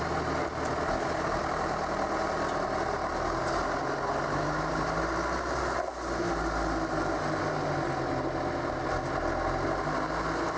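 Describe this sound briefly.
John Deere 2850 tractor's four-cylinder diesel engine running under load, its note rising and falling again and again as the tractor drives back and forth over the grass, packing the silage pit.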